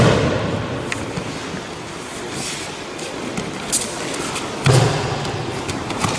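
Thuds of bodies and feet landing on the dojo mats during aikido throws and pins. A heavy thud comes just at the start and another about five seconds in, with a lighter knock near the end.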